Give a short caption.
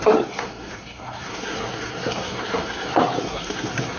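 Kitchen tap running into a sink as dishes are washed by hand.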